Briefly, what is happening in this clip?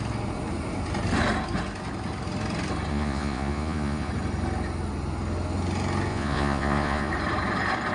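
Terex RH30F hydraulic mining excavator's diesel engine working under load while its Xcentric XR80 vibrating ripper breaks into rock.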